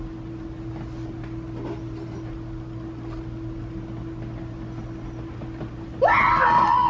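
Steady low electrical hum, then, near the end, a young child's loud high-pitched vocal sound that rises briefly and falls in pitch, lasting a little over a second.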